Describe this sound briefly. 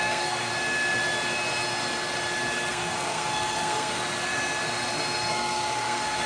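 CNC router spindle driving a large carbide-insert surfacing bit as it mills across an aluminum cylinder head, with the dust collection running. It is a steady rush with a constant low hum and higher whining tones that come and go.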